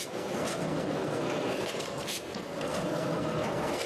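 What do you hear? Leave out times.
C-Pack VAC 929 net-bagging machine running while it fills and drops net bags of onions: a steady mechanical clatter with frequent sharp clicks and knocks.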